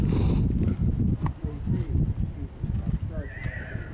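A horse whinnies near the end, a wavering high call lasting under a second, over the hoofbeats of a horse cantering on arena sand. A short hissing burst comes about half a second in.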